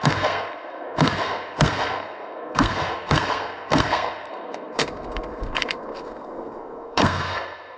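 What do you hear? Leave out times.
Pistol fired rapidly in an IPSC stage, in quick pairs and single shots, each a sharp crack with a short echo. There are about eighteen shots.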